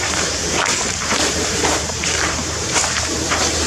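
Footsteps on a stone ledge, short irregular scuffs and taps about two a second, the sharpest about a second in, over faint steady outdoor background noise.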